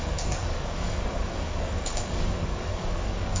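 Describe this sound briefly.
Computer mouse clicking a few times, each click a quick pair of sharp ticks, over a steady low hum.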